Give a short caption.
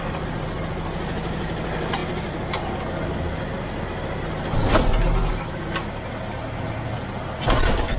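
MAN TGX truck's diesel engine running steadily while the truck is driven, heard from inside the cab. A few short, louder low rumbles come and go, and there are a couple of sharp clicks.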